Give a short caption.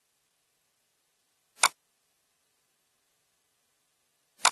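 Computer mouse clicks.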